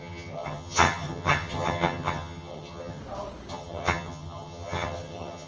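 Several sharp knocks and clatters of objects being handled, irregularly spaced, with faint talk in the background.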